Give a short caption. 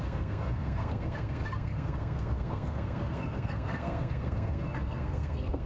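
Steady low rumble of wind and road noise from travelling along a street, with a few faint wavering tones above it.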